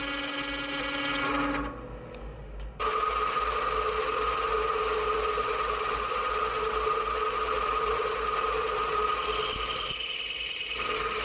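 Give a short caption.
Milling machine cutting a counterbore into a hardened 930 CV joint inner star, the cutter giving a steady pitched ringing with many overtones.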